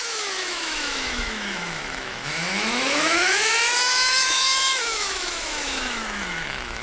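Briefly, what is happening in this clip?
Vertex .18 two-stroke nitro engine in a 1/10 scale RC truck, revving up and easing off over and over.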